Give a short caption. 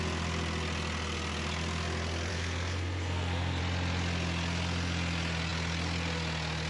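Farm tractor's engine running steadily under load, heard from inside its cab while it pulls a plough.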